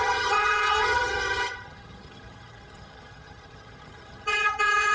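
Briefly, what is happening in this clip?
Car horns honking: long held two-tone blasts and runs of short taps, broken by two brief pauses, over a low rumble of road traffic.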